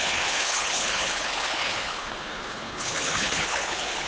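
Small waves washing in the shallows along a beach: a steady rushing hiss that swells and eases, falling back about three seconds in.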